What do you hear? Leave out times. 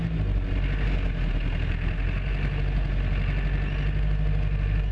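Old Land Rover Series engine driving off-road over rough ground, heard from inside the cab, its pitch rising and falling several times with the throttle, with scattered knocks and rattles.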